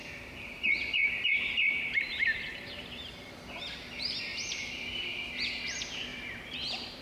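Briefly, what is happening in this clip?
Songbirds calling.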